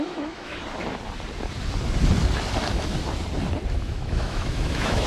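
Wind buffeting a handheld action camera's microphone, building into a low rumble as the skier picks up speed downhill, with skis scraping over packed snow.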